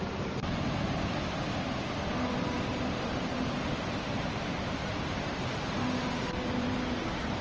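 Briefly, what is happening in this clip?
Small jungle waterfall pouring into a rock pool: a steady, even rush of falling water, shifting slightly where the shots change.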